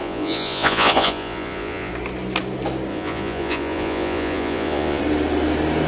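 Small hard parts of a mobile phone handled on a workbench: a quick run of four sharp clicks about half a second in, then a few fainter ticks, over a steady low hum.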